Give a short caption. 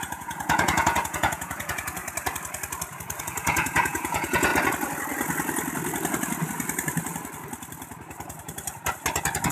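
Single-cylinder diesel engine of a two-wheel walking tractor running steadily under load as its cage wheels till a flooded paddy.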